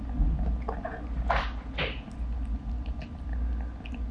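Ragdoll cat eating soft flakes of cooked trout from a plate: small chewing clicks and smacks over a steady low purr, with two short breathy bursts about one and a half seconds in.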